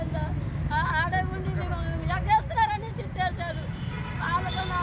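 A woman speaking in short phrases, over a steady low rumble of street traffic.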